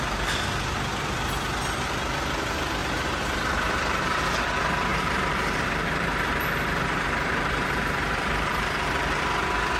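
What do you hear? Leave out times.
Isuzu Traga's four-cylinder diesel engine idling steadily, with the newly fitted Denso air-conditioning compressor running.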